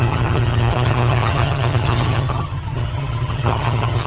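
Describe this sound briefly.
Komatsu crawler dozer's diesel engine running steadily as the machine pushes a pile of stone and dirt, with a light clatter of the steel tracks.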